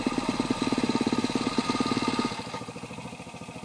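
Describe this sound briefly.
Dirt-bike engines, the nearest a Husqvarna TE310R single-cylinder four-stroke, idling with a steady pulsing beat.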